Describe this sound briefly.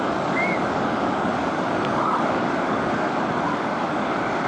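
Ocean surf breaking and washing up on the shore, a steady rushing that never lets up.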